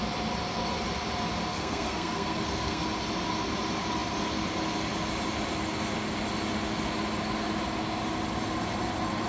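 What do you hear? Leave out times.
A 15" x 54" Leblond Regal Servo Shift engine lathe running steadily under power, a constant mechanical hum carrying several steady tones from its drive.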